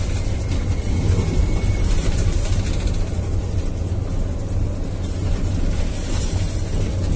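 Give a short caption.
Intercity bus under way, heard from inside the cabin: a steady, loud low rumble of engine and road noise.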